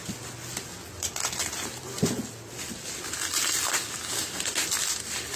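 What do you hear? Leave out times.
Plastic bubble wrap crinkling and rustling as it is pulled off and unwrapped by hand, with scattered sharp crackles.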